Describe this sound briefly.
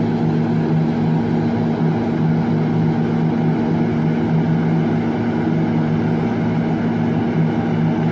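Slipform concrete paver working, a steady, unchanging machine drone with a strong low hum.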